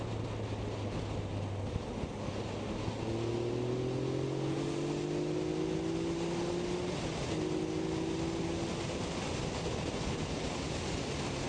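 Yamaha XSR900's inline-three engine pulling under a gentle acceleration, its note rising slowly, with a brief dip about six and a half seconds in, over a heavy rush of riding wind on the helmet microphone.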